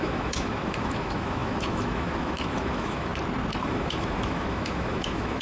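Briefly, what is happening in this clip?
A man chewing food, with small sharp mouth clicks and smacks at irregular intervals over a steady background hiss.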